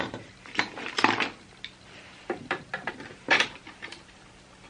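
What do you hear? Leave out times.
Hard plastic housing parts of a hand scanner being pulled apart and handled: irregular clacks and knocks of plastic against plastic and the bench.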